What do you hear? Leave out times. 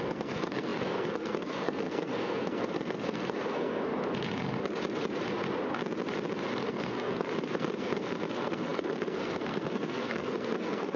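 Professional fireworks display: a dense, unbroken barrage of rapid bangs and crackle from aerial shells and rising comets, with no pause between them.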